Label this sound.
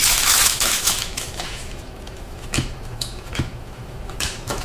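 card pack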